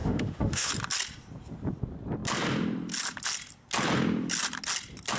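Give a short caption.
Kel-Tec KSG 12-gauge pump-action bullpup shotgun firing shot after shot in quick succession.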